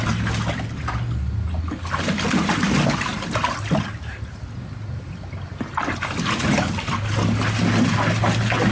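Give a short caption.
A French bulldog moving about in a shallow plastic kiddie pool, the water splashing and sloshing in bouts with many small splashes.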